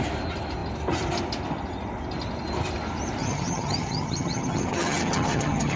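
Goods train of covered wagons: a steady low rumble with sharp metallic clanks, one about a second in and two more close together near the end.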